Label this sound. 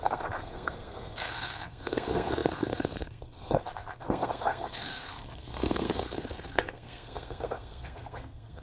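wine slurping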